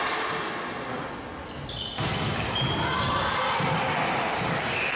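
Volleyball game in a gym hall: ball hits and thuds on the wooden court, with a sharp impact about two seconds in, amid many voices shouting and cheering.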